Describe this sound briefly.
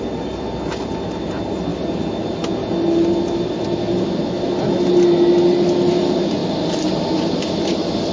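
Cabin noise inside a taxiing Boeing 757-200.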